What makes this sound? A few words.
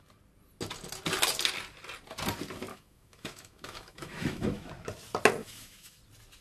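tools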